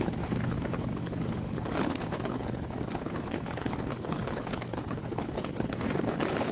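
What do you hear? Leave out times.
Motorcycle engine running steadily at highway cruising speed, a low even hum, under heavy wind buffeting on the microphone.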